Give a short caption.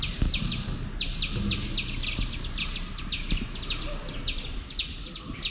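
Birds chirping.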